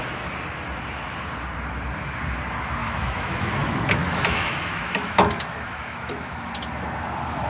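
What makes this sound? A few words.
hand tools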